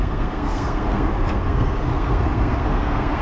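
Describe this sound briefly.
Steady wind noise on the microphone of a camera mounted on a mountain bike ridden at speed on a paved road, with tyre and road noise underneath.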